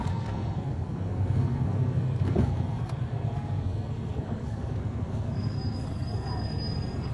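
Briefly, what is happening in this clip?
Cummins ISL9 inline-six diesel of a NABI 40-SFW transit bus heard from the rear seats, running as the bus gets under way.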